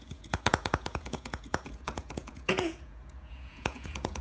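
Fingers and fingernails clicking and tapping on a hollow plastic surprise-egg capsule as it is handled and turned over: a quick, irregular run of sharp clicks.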